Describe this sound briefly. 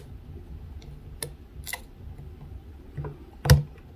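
Irregular light metallic clicks and ticks of a steel hook pick and tension wrench working the pins inside a Best Cormax SFIC lock cylinder.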